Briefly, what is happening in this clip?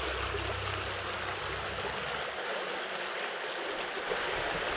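Shallow freestone river running steadily over rocks and cobbles, a continuous rushing of water. Low rumbles come and go through the first two-thirds.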